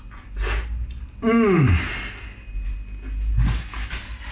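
A man's long sigh of enjoyment through a mouthful of pizza, falling steeply in pitch, about one and a half seconds in. Softer breathy exhales come before and after it.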